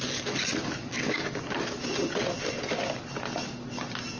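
Plastic and cardboard packaging being handled: the clear plastic insert tray is pulled out of the cardboard box, giving an irregular run of small clicks, taps and rustles.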